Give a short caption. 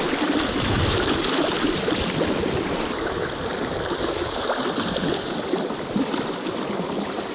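Quick, shallow stream running over rocks: a steady rush of flowing water, with a few brief low rumbles.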